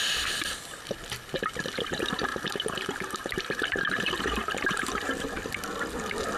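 Scuba diver breathing through a regulator underwater. An inhalation hiss ends just under half a second in, then the exhaled air bubbles out in a long run of crackling gurgles.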